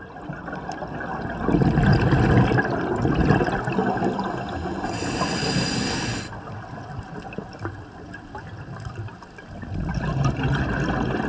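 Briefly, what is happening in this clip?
Scuba diver breathing through a regulator underwater: a hiss with each breath in and a gush of bubbling exhaust bubbles with each breath out, about three breaths in all.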